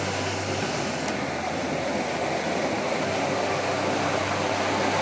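Steady rushing noise of wind and surf on an open beach.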